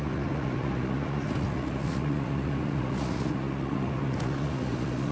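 Steady low hum with a faint hiss over it, and a few faint brief rustles scattered through.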